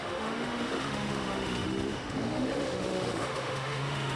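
Enduro dirt bike engine revving as it rides a wooden wall ramp, its pitch rising and falling through the middle and then holding steady near the end.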